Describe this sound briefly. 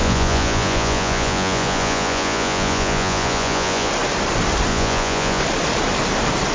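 Steady rain with thunder.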